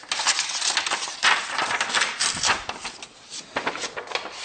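A sheet of paper rustling and crinkling in irregular bursts as it is pulled off the machine and handled.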